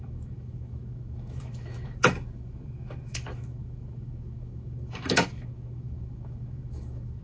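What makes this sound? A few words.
pruning shears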